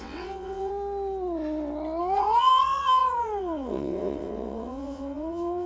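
A domestic cat giving a long, drawn-out angry yowl. It climbs to its highest point about two and a half seconds in, sinks to a low growl just after the middle, then rises again into a second wavering moan: the warning call of an upset cat.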